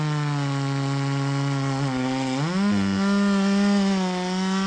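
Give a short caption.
Stihl 046 Magnum two-stroke chainsaw cutting through a Sitka spruce log at full throttle, its engine pitch sagging and recovering as the chain bites.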